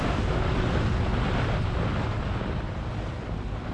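Wind rushing over the microphone on the deck of a boat under way, with a low, steady rumble from the vessel and water washing past its hull.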